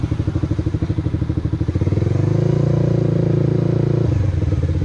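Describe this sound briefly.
Suzuki GSX-R150 single-cylinder engine heard from the rider's seat. It drops in pitch as the bike slows from speed.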